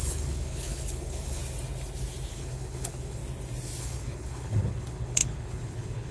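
Car driving in traffic, heard from inside the cabin: a steady low rumble of engine and road noise, with one brief low thump about four and a half seconds in.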